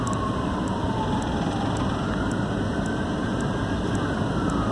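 Emergency-vehicle siren wailing, its pitch sliding slowly up and down over several seconds, above a steady low rumble.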